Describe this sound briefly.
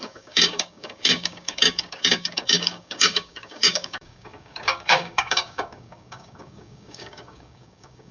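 Irregular metallic clinks, clicks and knocks of hand tools and small metal parts being handled during repair of a walk-behind tiller.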